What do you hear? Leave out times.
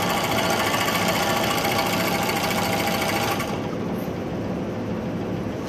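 Hegner Multimax-18 variable-speed scroll saw running steadily without cutting.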